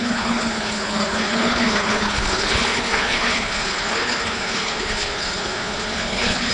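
Hexacopter in flight, its six electric motors and propellers humming steadily, the pitch rising and falling a few times as the motor speeds change.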